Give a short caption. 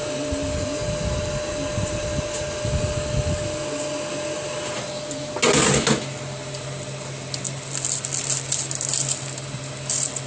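Hot air gun blowing as the tablet's cracked touchscreen glass is heated.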